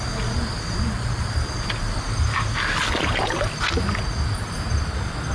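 Night insects, crickets, trilling steadily in high steady tones, over a low rumble. A short burst of crackling and splashing noise comes about two and a half seconds in and lasts around a second.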